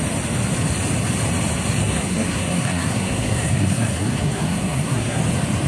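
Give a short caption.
Steady rushing of a fast-flowing river, an even low noise of moving water with no breaks.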